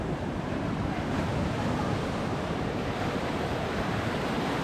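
Sea surf washing and breaking over a rocky shoreline at a rising tide, a steady rush of water.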